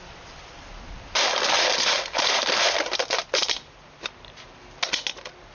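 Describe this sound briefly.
A heap of scorpions being scooped and tossed by gloved hands in an aluminium basin.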